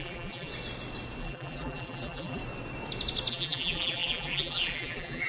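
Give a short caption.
Several songbirds chirping and whistling.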